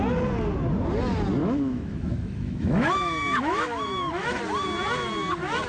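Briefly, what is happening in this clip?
A group of motorcycles riding together, their engines revving up and down through the gears, heard from one rider's bike.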